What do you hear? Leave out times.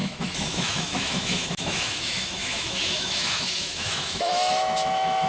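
Steam locomotive C12 66's whistle blowing long chord-like blasts.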